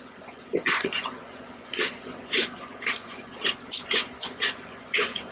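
Crunching of an Oreo chocolate sandwich cookie being chewed. There is a sharp crack about half a second in, then crisp crunches at roughly two a second.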